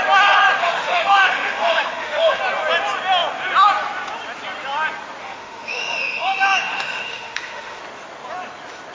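Several rugby players shouting short calls to each other across the field during a training drill, voices overlapping, busiest in the first half and thinning out later. A single sharp knock about seven seconds in.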